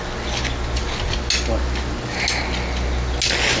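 Tent pole sections clicking together as a dome tent is assembled: three sharp separate clicks about a second apart over a steady low rumble, with a brief voice near the end.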